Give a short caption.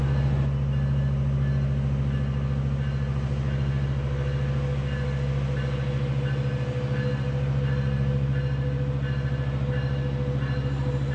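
Metrolink commuter train's diesel locomotive departing.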